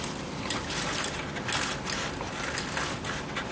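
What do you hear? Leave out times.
Soft, irregular gritty crunching and rustling of loose potting substrate as fingers gather the last of it and press it down around a willow cutting in a plastic seedling tray cell.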